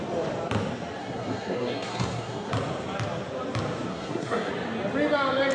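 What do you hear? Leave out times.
Live high school basketball game in an echoing gym: a basketball bouncing on the hardwood, players' sneakers and calls, and people shouting and talking throughout.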